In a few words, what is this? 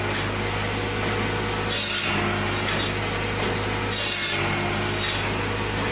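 firewood processor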